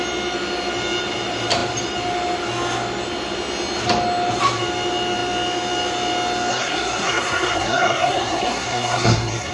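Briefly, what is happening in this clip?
Hydraulic forging press running, its pump giving a steady whining hum that swells and eases as the ram squeezes a red-hot steel block. A few sharp metallic knocks.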